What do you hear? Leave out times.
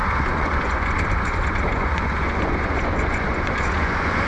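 Steady wind and road rumble from riding a bicycle, picked up by a frame-mounted microphone in a furry windshield.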